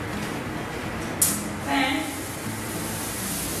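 Steady hum of lab equipment in a small room, with a sharp click about one and a half seconds in, a short burst half a second later, and then a brighter hiss of handling noise.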